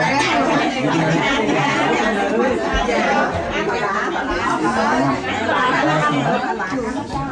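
Several people talking at once: overlapping conversational chatter, with no single voice standing out.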